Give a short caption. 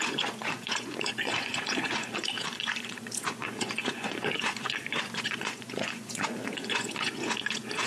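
Close-miked chewing and biting of fresh mozzarella and tomato in balsamic dressing: wet mouth clicks and crunchy bites, thickest in a few clusters, with wooden chopsticks scraping and tapping on the platter.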